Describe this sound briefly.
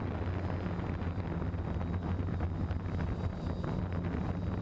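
DJI F550 hexacopter's six electric motors and propellers running in flight, heard from a camera on board: a steady low hum under a rushing noise that swells and fades.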